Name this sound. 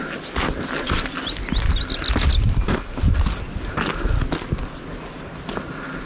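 footsteps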